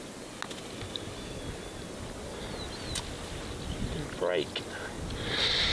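A single sharp click as a mallet putter strikes a golf ball, about half a second in. A much fainter tick follows a couple of seconds later, and low murmured words come near the end.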